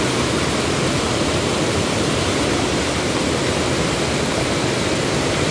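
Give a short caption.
Muddy floodwater rushing over a rocky waterfall.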